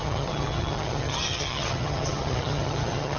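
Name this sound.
crow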